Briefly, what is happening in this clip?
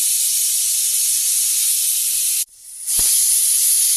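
A steady, even hiss.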